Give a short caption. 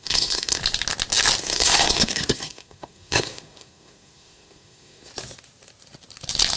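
Wrappers of Topps Allen & Ginter baseball card packs being torn open and crinkled in the hands, in three main stretches of rustling with short pauses between.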